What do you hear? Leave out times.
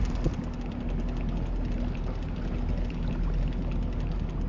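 Fishing reel being cranked to bring in a walleye, its gears clicking rapidly, over the steady hum of the boat's motor.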